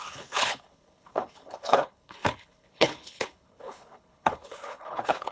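Cardboard sliding and rubbing as a board-game box comes out of its sleeve, then a string of light clicks and taps from a plastic insert tray and its clear lid being handled.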